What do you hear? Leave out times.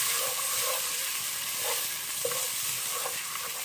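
Onion, garlic and spice masala sizzling in hot oil in a nonstick pot just after a splash of water has gone in.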